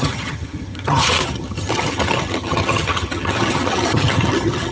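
Packing paper and bubble wrap crinkling and rustling as paper-wrapped bundles are handled and pulled from a cardboard box, with one sharp thump about a second in.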